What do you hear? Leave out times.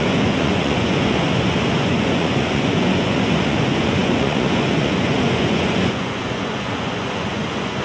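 Fast mountain river rushing over rocky rapids: a steady, unbroken sound of white water.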